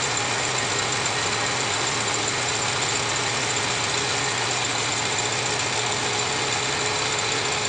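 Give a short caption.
South Bend 10-inch Heavy lathe running under power, a steady mechanical whir of its motor and gear train with a thin high whine on top.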